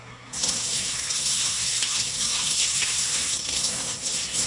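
Kitchen faucet turned on about half a second in, its spray running steadily over a cleaned blue crab and splashing into a stainless steel sink.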